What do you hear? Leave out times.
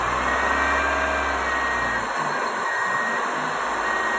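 Steady motor-like drone with tones that hold and glide in pitch, like a machine engine running.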